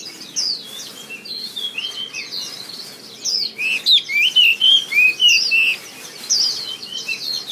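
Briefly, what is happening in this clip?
Small forest birds chirping and twittering: many short, high, quickly bending calls in clusters.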